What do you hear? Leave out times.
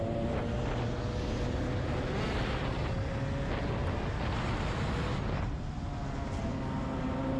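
Dirt bike engine heard close up from the bike's own onboard camera, revving up and down with the throttle under a rush of wind and dirt noise.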